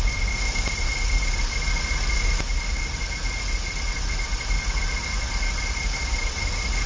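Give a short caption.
Steady noise from the nest camera's audio feed: a fluctuating low rumble and hiss with a constant high-pitched whine.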